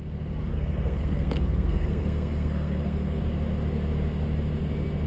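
Steady low mechanical hum under outdoor street noise, fading in over the first second, with one sharp click about one and a half seconds in.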